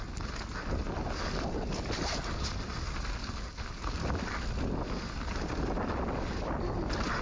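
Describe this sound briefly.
Wind buffeting a helmet-mounted GoPro's microphone during a mountain-bike descent, a steady low rumble, with tyre noise on dirt and loose rock and frequent knocks and rattles from the bike over the bumps.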